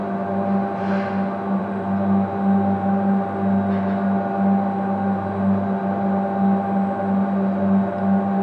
Soundscapes > Urban
Splott - Water Tower Electrical Hum 01 (Tuned to G) - Splott Beach Costal Path
splott, fieldrecording, wales